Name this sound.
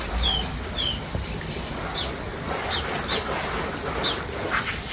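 garden hose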